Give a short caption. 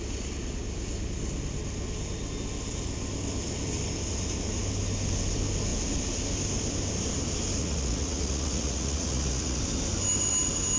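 Train rolling past on the rails with a steady low rumble of wheels on track.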